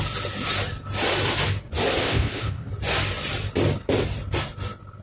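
A nursing pillow being pushed and shaped by hand on a fabric tree skirt, its cover rustling in a run of short swishes that stop about five seconds in.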